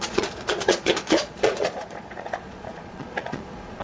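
Game tokens and pieces clicking and clattering as they are handled on a table: a quick run of small clicks in the first two seconds, then a few single clicks.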